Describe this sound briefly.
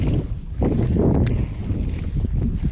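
Wind rumbling on the microphone, with the rustle and frequent knocks of a wet nylon trammel net being hauled by hand into a small boat.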